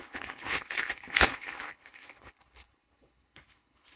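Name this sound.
foam tiles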